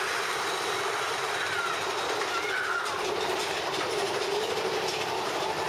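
Big Thunder Mountain Railroad mine-train roller coaster running along its track: a steady, loud rumble and rattle of the cars on the rails.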